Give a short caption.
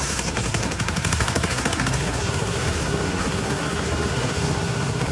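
Two-wheel walking tractor's single-cylinder diesel engine running steadily under load, pulling a loaded trailer, with a fast, even chugging beat.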